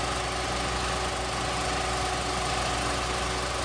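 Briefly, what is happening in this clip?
Fire truck engines idling steadily: a constant drone and low rumble with a steady hum on top.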